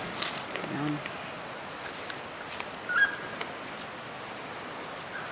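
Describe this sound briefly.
Light clicks and knocks of serving tongs on a plate and salad bowl while salad is served, over a steady outdoor background hiss.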